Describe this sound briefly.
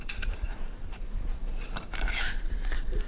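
Metal potato ricer being squeezed by hand, cooked potato pressed through its holes, with quiet squishing and rustling and a few clicks of the metal handles and basket.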